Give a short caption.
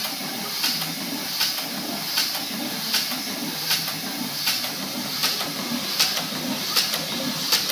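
7¼-inch gauge live-steam model of an SNCB Type 5 locomotive running on compressed air. Its cylinders exhaust in a steady, even rhythm of chuffs over a continuous hiss. This is a first running test of the restored engine.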